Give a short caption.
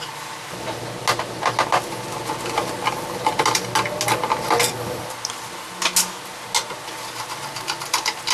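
Irregular clicks and taps of a screwdriver and gloved hands working on the metal side frame and plastic parts of a partly stripped colour laser printer.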